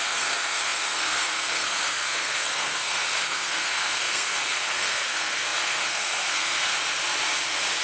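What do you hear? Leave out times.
Friction stir welding machine at work on aluminium, its tool spinning in the plate while cooling nozzles blow at it: a steady, even hiss with no change in pitch or level.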